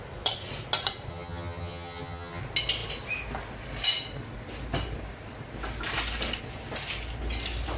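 Metal fork clinking and tapping against a bowl and a frying pan: a scattered run of sharp clinks, a few with a short ring, growing busier in the second half.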